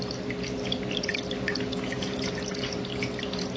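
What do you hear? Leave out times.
A cat lapping water from an open aquarium: a steady run of small wet drips and ticks over a constant low hum.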